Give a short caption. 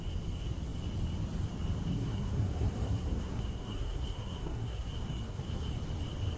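Outdoor ambience: crickets give a steady, high-pitched, unbroken trill over a low rumble.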